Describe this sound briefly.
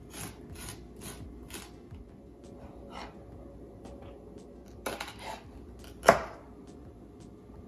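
Garlic cloves being grated on a flat metal hand grater.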